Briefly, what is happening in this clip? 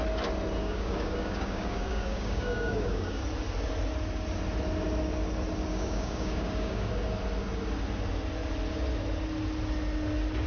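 Tigercat knuckleboom log loader's diesel engine and hydraulics running steadily under load, heard from inside the cab.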